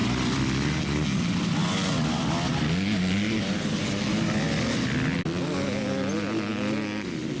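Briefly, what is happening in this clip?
Motocross dirt-bike engines revving up and down as the riders power through corners. At one point two bikes are heard together.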